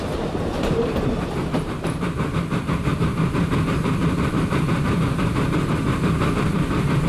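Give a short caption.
Reading & Northern 425 steam locomotive working hard while climbing, with a loud, rapid exhaust beat.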